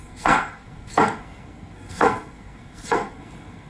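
Kitchen knife slicing pickles on a cutting board: four separate cuts, about one a second.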